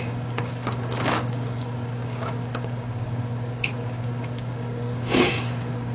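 Close-miked mukbang eating sounds: soft wet mouth smacks, clicks and fingers picking at crab legs, with a sharp breath about five seconds in and a short vocal sound falling in pitch near the end. A steady low hum runs underneath.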